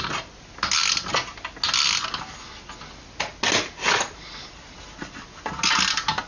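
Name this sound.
ratchet wrench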